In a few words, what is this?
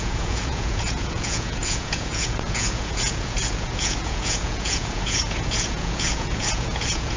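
hex wrench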